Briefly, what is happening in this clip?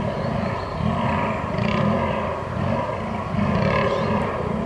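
Fallow deer buck groaning in the rut.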